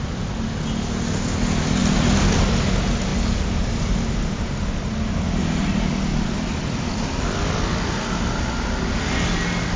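Road traffic on a busy city avenue: a steady rumble of engines and tyres, with passing vehicles swelling louder about one and a half seconds in and again near the end.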